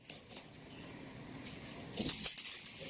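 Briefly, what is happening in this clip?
Scouring pad soaked in kerosene scrubbed back and forth along a steel clock mainspring to strip old grease and dirt, heard as a high hissing scrub.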